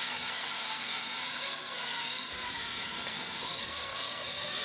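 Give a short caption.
Small wheeled robot rover's electric drive motors running as it drives across the floor: a steady hiss with a whine that wavers up and down in pitch.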